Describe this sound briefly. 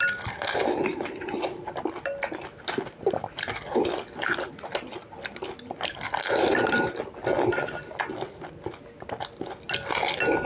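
Fast eating of pani puri: crisp hollow puris are dunked into a glass bowl of spiced water and eaten one after another. Crunching and chewing come in irregular bursts, with wet sounds from the water and light clinks against the glass bowl.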